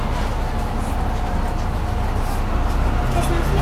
Poznan, Gorczyn, Glogowska Street, on the bus - bus ride towards Gorczyn bus depot
a short ride on an articulated bus, which cracks, rattles, squeal, grinds while it's moving and turning. conversations of passengers.
Poznan, Poland, 17 July 2013